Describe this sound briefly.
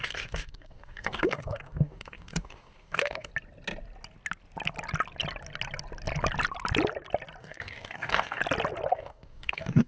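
Sea water sloshing and gurgling around an action camera bobbing at the surface and dipping under it, in irregular splashy bursts.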